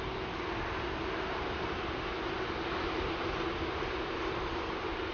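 Boeing 747-400 freighter's four jet engines at take-off thrust on the take-off roll: a steady roar with a strong droning tone and a deep rumble underneath.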